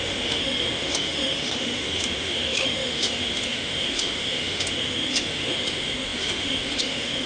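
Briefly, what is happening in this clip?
A steady chorus of night insects, crickets, with a dozen or so sharp clicks scattered through it.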